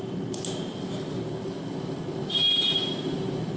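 A steady low background hum with two sharp double clicks, one at the start and one just under half a second in, typical of a computer mouse button pressed and released. About two and a half seconds in comes a brief louder hissing burst with a high tone.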